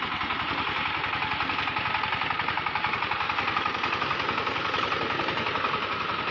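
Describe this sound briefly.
SIFANG 20-horsepower single-cylinder diesel power tiller engine running steadily under load as it drags its tiller through a flooded paddy, puddling the mud.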